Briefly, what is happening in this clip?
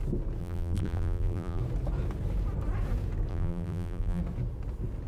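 Low, steady rumble of a car's engine and running gear heard inside the cabin as the car is driven slowly into a parking spot, with a few faint knocks.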